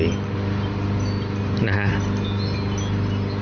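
A steady low hum with brief high ringing tones here and there, like chimes, behind two short spoken phrases.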